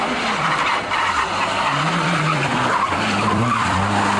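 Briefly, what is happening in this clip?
Rally car engines revving hard. The first note rises and holds.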